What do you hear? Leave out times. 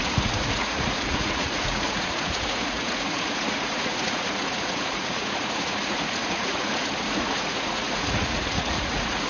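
Mountain stream rushing steadily and loudly, a constant wash of water, with a few brief low thumps.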